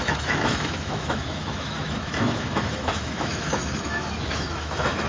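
Rehman Baba Express passenger coaches rolling along the track, heard from an open coach window. The wheels keep up a steady rumble, broken by irregular sharp clacks as they run over rail joints and points.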